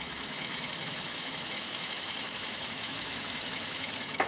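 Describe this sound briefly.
Industrial lockstitch sewing machine stitching a seam through fabric.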